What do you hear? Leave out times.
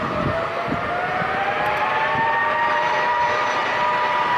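Jet aircraft engines whining with a steady tone over a rumble.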